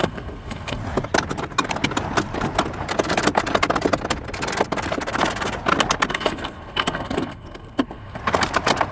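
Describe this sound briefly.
Hands working on wiring and a braided wire loom in a car's engine bay: irregular clicks, taps and knocks with rustling between them.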